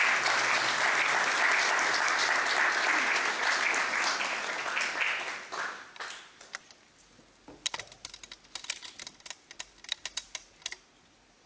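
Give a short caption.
An audience in a hall applauds with dense, steady clapping.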